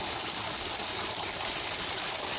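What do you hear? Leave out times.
Water trickling and splashing over rocks into a pond like a small waterfall: a steady rushing sound.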